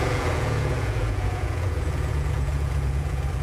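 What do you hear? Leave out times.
Porsche 928 V8 running steadily, heard close to its exhaust.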